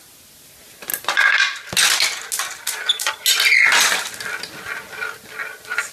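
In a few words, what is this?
marble run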